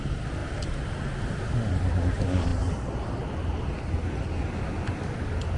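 Beach ambience: a steady low rumble of wind on the microphone under the hiss of surf, swelling slightly about one and a half seconds in.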